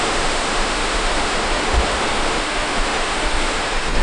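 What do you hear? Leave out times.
Small waves breaking and washing up a sandy shore: a steady hiss of surf that swells and eases as each wave comes in and draws back.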